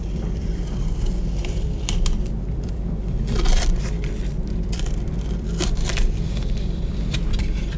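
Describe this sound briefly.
Masking tape being peeled off a painted plastic model-kit wing: soft tearing and crinkling now and then.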